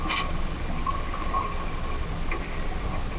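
Steady low rumble of a small fishing boat on the open sea, with one sharp knock about half a second in.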